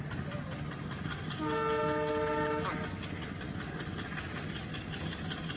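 Toy train running on plastic track with a steady motor whir and a fast, regular wheel clicking. About two seconds in, one horn blast of about a second, a steady chord and the loudest sound.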